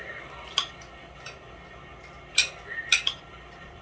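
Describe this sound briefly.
Metal spoons clinking against a ceramic plate and an aluminium foil tray while rice is eaten, heard as scattered sharp clicks.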